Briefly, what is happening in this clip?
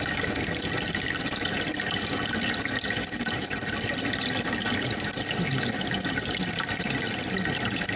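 Aquarium aeration: a steady stream of air bubbles rising and breaking at the water surface, a continuous bubbling and trickling.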